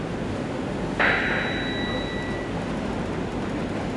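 A single high ding about a second in, ringing out and fading over about a second and a half, over a steady low hum.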